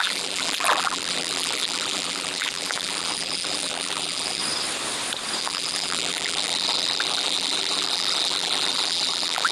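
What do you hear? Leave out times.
Hands sloshing and squelching through shallow water and soft mud while digging for mussels, with a few short splashes.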